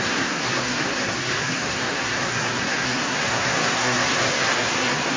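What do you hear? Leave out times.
Mazak Quick Turn Nexus 350-II turning center's main spindle turning its 15-inch Kitagawa three-jaw chuck.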